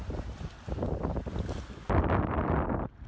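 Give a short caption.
Wind buffeting the microphone over the wash of water along the hull of a Sea Pearl 21 sailboat under way in choppy seas.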